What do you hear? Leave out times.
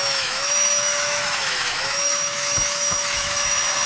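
Festool Domino joiner running with a steady high whine over a rushing noise, its pitch sagging briefly several times as the cutter plunges into the board ends to cut mortises.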